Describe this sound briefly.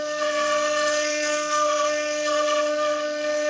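Multi-spindle 4-axis CNC wood router's spindle motors whining at one steady pitch while the bits carve wooden legs, with a hiss of cutting that swells and fades.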